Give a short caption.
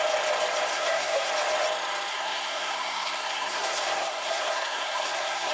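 Metal lathe running steadily with a hum, while a hand file rasps against the spinning steel rifle barrel to shape a wedding band. The rasping comes in uneven strokes.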